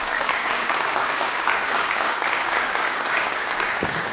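Members of parliament clapping in the chamber: dense, steady applause at the end of a speech.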